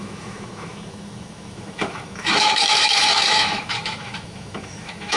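Spinning wheel toy on a baby activity center turned by hand, rattling and clattering in two bursts of about a second each, the second near the end.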